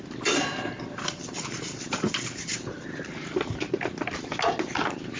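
Cat purring softly, with a sharp click about half a second in, then a scatter of small clicks and rustles.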